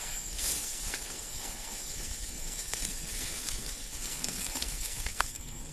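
Scattered small wet squelches, pats and clicks of hands working mud and water in a shallow muddy ditch, over a steady high-pitched whine.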